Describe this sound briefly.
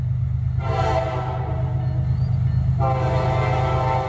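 Wabtec ES30ACi diesel locomotives running together on test.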